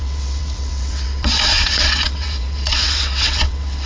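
Bedding rustling in two bursts as a person shifts her weight on the bed and moves her hands through the comforter, with a few sharp clicks among the rustling.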